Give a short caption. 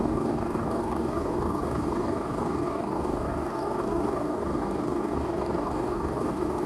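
An engine running steadily at constant speed, a low hum with several even tones that neither rises nor falls.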